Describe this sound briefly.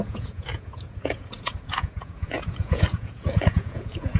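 Close-up eating sounds: two people chewing and crunching papaya salad and fried chicken, with many sharp clicks of chopsticks and food.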